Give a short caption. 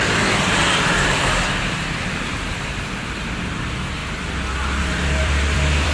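Passing road traffic.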